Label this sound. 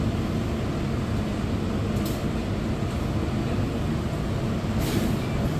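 air conditioner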